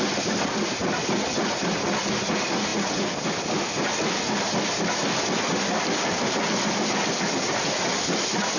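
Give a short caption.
Steam tank locomotive 80080, a BR Standard Class 4 2-6-4T, under way, heard from alongside its footplate: a loud, steady hiss of steam over the running noise of the wheels on the rails.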